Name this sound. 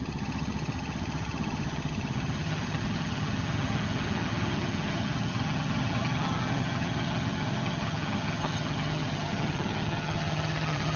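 tractor engine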